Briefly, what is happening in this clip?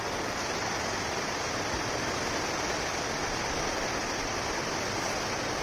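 Steady rushing of a flooded, muddy river running fast over rocks and rapids.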